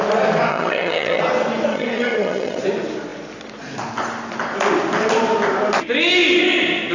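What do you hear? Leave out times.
Table tennis ball clicking repeatedly off paddles and table during play, over people talking in a hall.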